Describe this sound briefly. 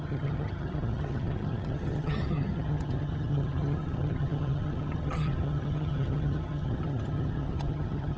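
Car driving on a rough dirt track, heard inside the cabin.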